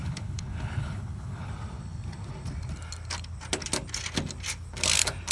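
Low steady rumble, then a run of sharp clicks and rattles from handling hardware, ending in a few loud rustling bursts.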